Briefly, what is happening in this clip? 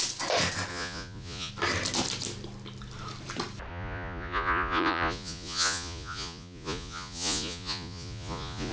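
Two people chewing candy close to the microphone: a dense run of irregular, sharp mouth and chewing sounds.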